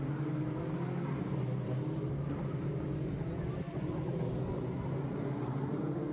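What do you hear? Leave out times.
BriSCA F2 stock cars racing past close by, several engines running hard at once in a loud, steady, overlapping drone.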